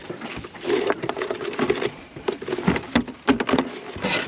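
Irregular clattering, knocking and scraping of mud crabs and the crab pot being handled, the hard shells and claws rattling against the pot and each other.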